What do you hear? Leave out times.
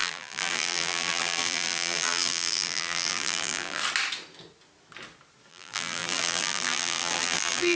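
The carriage of a Silver Reed LK150 mid-gauge knitting machine is pushed back and forth across the needle bed, knitting rows of waste yarn to scrap off the work. Each pass is a steady rasping rattle of the needles, with about five passes separated by short pauses as the carriage changes direction.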